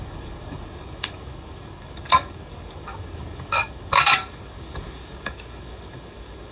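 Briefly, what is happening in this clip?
A few sharp clinks and clatters of dishes and cutlery being set down while a table is laid.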